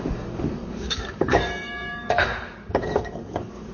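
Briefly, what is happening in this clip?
Glass jar of dog biscuits clinking and knocking as it is opened and a hand rummages in it for treats.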